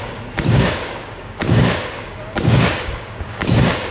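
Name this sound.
gun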